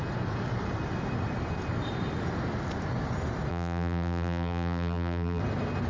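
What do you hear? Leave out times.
Street traffic.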